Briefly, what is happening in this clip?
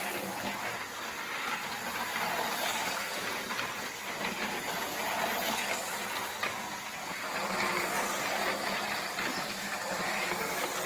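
Tri-ang Minic Motorway model Jaguar cars running around their steel-railed track: a steady whirring hiss of small electric motors and wheels, with occasional light clicks and rattles.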